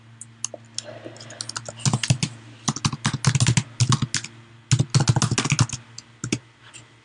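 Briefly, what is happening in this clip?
Typing on a computer keyboard.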